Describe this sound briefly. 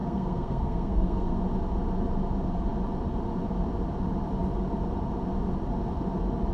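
Steady hum and low rumble of a car's engine and tyres, heard from inside the cabin while driving slowly.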